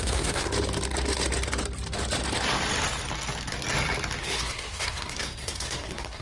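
Plastic bag of Lego pieces crinkling as it is opened and emptied, with a dense patter of small plastic bricks clattering onto a hard countertop.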